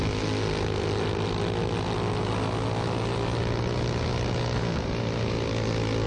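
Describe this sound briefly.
Racing go-kart engine running hard at speed, heard from on board the kart.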